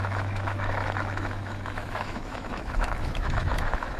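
Mobility scooter rolling over a loose gravel road, its tyres crunching and rattling over the stones. A steady low hum runs under it and fades out about halfway through.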